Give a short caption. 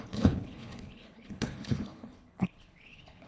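Newly hatched ducklings peeping in short repeated calls.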